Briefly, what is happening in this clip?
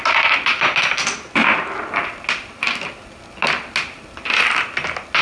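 Toy dominoes toppling one after another in a small Rube Goldberg chain reaction: fast clattering clicks in several runs with short pauses between them.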